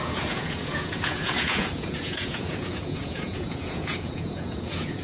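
Insects droning steadily on a high note, with several sharp clicks or knocks, the loudest about two seconds in.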